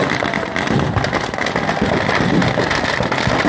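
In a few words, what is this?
firecrackers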